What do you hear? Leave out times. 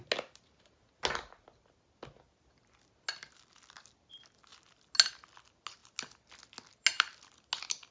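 Metal spoon and fork mashing and stirring guacamole in a glass bowl, scraping and clinking against the bowl.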